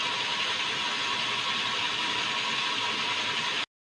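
Sawmill band saw running with no log in it: a steady mechanical whirr and rattle that cuts off abruptly near the end.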